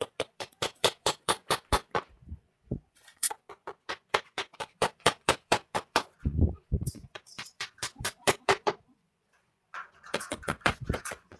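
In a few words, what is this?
hammer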